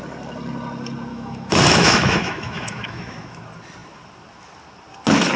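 Aerial firework shells bursting. One loud boom about one and a half seconds in dies away over a second or two, then two more sharp bangs come close together near the end.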